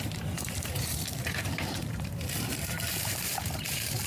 Rushall Farm, Scratchface Lane, Bradfield, UK - Pig and donkeys
This is the sound of the pig at Rushall Farm getting some leftovers. You can hear her noisily eating and the sound in the background is the braying of a pair of donkeys in a nearby field. There are alpacas here as well, but they don't make much sound.
Reading, UK